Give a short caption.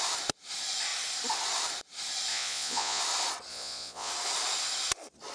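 Several people blowing hard into latex balloons by mouth.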